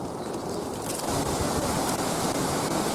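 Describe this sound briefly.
Woodland ambience of wind in the trees and rustling leaves.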